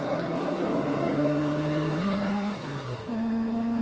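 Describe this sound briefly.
Modified VW Beetle's air-cooled flat-four with twin Weber 40 IDF carburettors, through an SS143 exhaust, pulling hard through the gears.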